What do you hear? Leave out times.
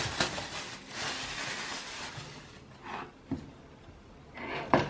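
Table knife scraping butter across a slice of rye bread and knocking on a wooden cutting board as butter is spread and cheese is cut.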